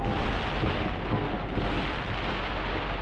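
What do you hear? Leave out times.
A dense fireworks barrage fired from a skyscraper: many overlapping bangs and crackles merge into one continuous, loud rumble without pauses.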